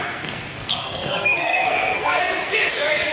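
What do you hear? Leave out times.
Basketball game on a hardwood gym floor: the ball bouncing and players' sneakers squeaking in short high chirps, with players' voices and shouts throughout, all echoing in a large hall.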